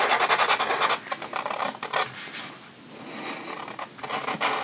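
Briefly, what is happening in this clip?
Sharpie markers drawing on paper: faint, scratchy strokes of the felt tips.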